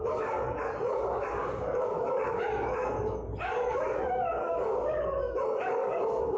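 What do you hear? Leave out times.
Many dogs barking, yipping and howling at once in a shelter kennel block: a steady, unbroken din of overlapping calls.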